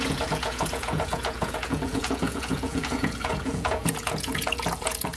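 Freshly blended passion fruit juice poured through a strainer, the liquid splashing and trickling into the container below.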